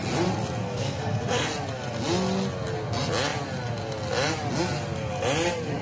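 A pack of motocross dirt bikes revving together at the start, their throttles blipped over and over so the engine pitch keeps rising and falling in overlapping waves.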